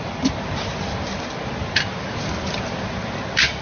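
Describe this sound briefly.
Scattered handling knocks and scrapes over a low steady background, with three louder sharp ones.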